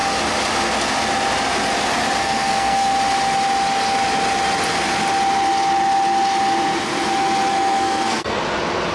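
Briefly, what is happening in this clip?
Isuzu Giga road sweeper truck running its sweeping gear: a steady rushing mechanical noise of the machinery, spinning side broom and water spray.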